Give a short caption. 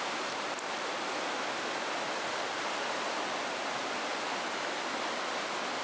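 A fast mountain river rushing through a rapid: a steady, unbroken whitewater rush.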